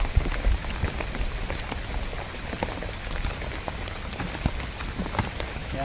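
Steady rain falling, with many separate drop hits ticking irregularly throughout.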